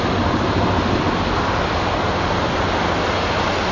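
Ro-Ro passenger ferry's engines giving a steady low drone as it manoeuvres alongside the quay, with its propellers churning the water and wind buffeting the microphone.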